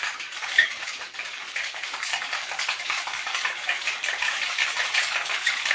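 Ice cubes rattling hard inside a metal cocktail shaker as a sour with egg white is shaken: a dense, rapid clatter, with one sharper knock about half a second in.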